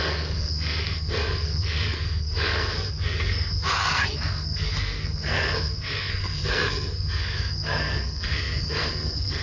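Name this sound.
footsteps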